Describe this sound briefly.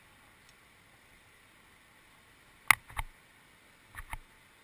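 About six sharp clicks and knocks in three groups, from climbing hardware and rope being handled close to the camera's microphone, over a steady faint hiss.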